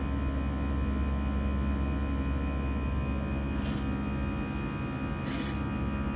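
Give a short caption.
Airliner's turbofan engines at climb power, heard inside the cabin over the wing.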